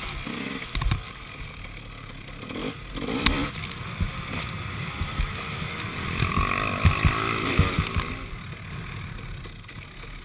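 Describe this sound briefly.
KTM 300 XC two-stroke dirt bike engine being ridden hard: its pitch rises and falls again and again with the throttle.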